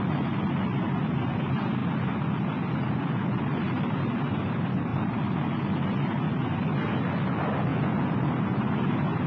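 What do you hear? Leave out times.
Saturn V rocket's first-stage engines at liftoff.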